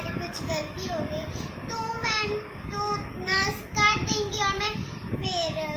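A young girl singing in a high voice, in short phrases with some held notes and brief breaks between them.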